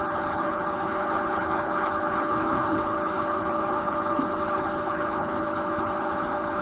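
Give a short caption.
80-watt CO2 laser cutter running with a steady hum made of several fixed tones over a light hiss.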